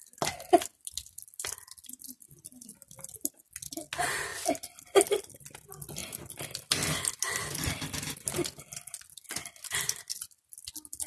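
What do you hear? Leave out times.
Irregular crackling and crunching of a glue-stiffened thread ball being handled as the deflated rubber balloon inside is peeled from the threads and pulled out.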